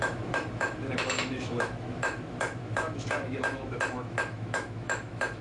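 Hammer striking a hot steel bar on an anvil in a steady rhythm, about four blows a second, each blow with a short metallic ring. A steady low hum runs under the blows.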